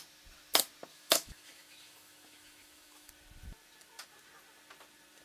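Pneumatic nail gun firing four times in quick succession, about half a second apart, each a sharp crack as a nail is driven into plywood. A soft low thump follows a couple of seconds later.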